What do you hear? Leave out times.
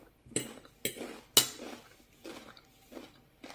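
Close-up crunching and chewing of a crisp cracker topped with mashed avocado: a continual run of small crisp crunches, with a handful of much louder bites.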